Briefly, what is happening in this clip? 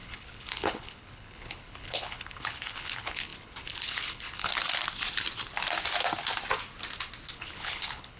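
Thin clear plastic bags and PEVA shower-curtain sheeting crinkling and rustling as hands open and unfold them, in uneven bursts with a few sharp crackles and short tearing sounds.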